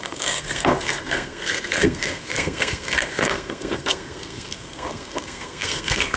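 Knife scraping and tapping on a plastic cutting board as it slices the skin off a northern pike fillet, in short irregular strokes, the sharpest about half a second in, around the middle and near the end.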